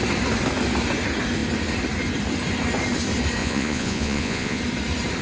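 Freight train's loaded open-top cars rolling past on the rails, a steady loud rumble of wheels and cars.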